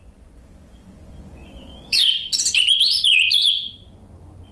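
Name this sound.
thrush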